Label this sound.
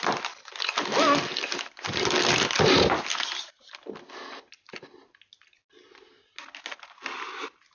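plastic packaging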